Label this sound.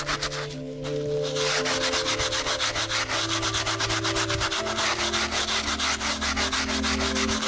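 scrub brush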